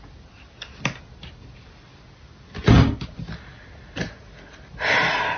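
Tabletop handling noise as a tarot card is put down: a few light taps, then one sharp thump on the table about two and a half seconds in, another tap a second later, and a short soft rustle near the end.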